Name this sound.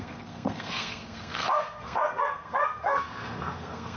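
puppy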